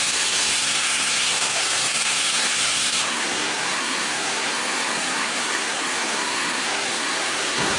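Small waterfall pouring from a stone culvert and splashing onto rocks, a steady rush of water. About three seconds in it cuts to a quieter, duller hiss.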